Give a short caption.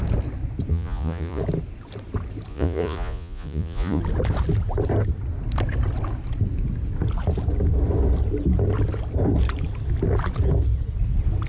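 Kayak paddling: repeated paddle strokes dipping and splashing in the lake water.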